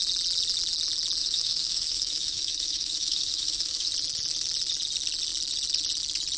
a funny vibrating wind up toy